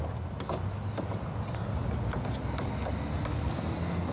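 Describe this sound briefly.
Steady low motor rumble in the background, with scattered light clicks of plastic knobs being threaded onto a lawn mower's folding handle.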